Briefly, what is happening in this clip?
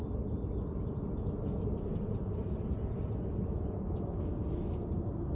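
Steady low rumble with a faint motor hum on a bass boat.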